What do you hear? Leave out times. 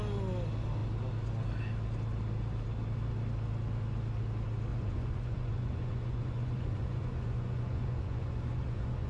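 Steady low drone of engine and road noise inside a truck cab cruising on the highway.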